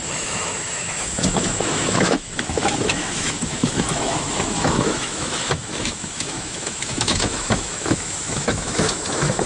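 People shifting and climbing about between the seats of a minivan: rustling clothes and upholstery with many small knocks and bumps against the seats and trim.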